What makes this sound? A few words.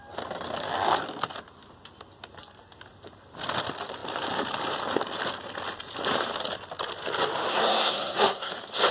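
feed bag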